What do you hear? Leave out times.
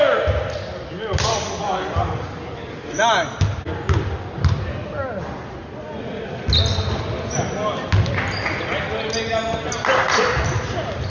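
A basketball bouncing on a hardwood gym floor during play, with players' voices calling out across the court.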